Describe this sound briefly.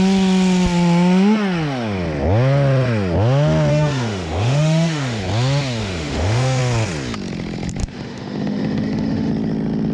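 Two-stroke top-handle chainsaw cutting in a conifer.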